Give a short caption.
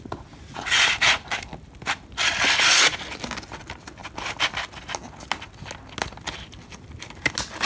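Handling a plastic CD jewel case and its paper booklet: scattered clicks and rattles of the case and disc.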